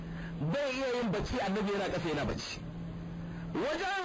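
A man's voice preaching: one short spoken phrase in the middle, with pauses either side in which a steady low hum is heard.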